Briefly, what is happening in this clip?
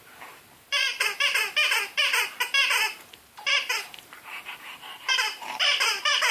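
Red rubber spider toy squeaking as a French bulldog chews it, in quick runs of short squeaks that each slide down in pitch, with brief pauses between runs.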